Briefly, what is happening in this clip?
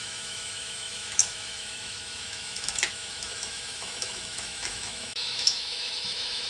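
K'Nex ball machine running: a steady hum from the lifts' motors and gearing, with scattered plastic clicks, knocks and clatters as balls run along the tracks.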